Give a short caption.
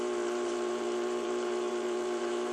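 Cappuccino machine's pump running with a steady, pitched hum.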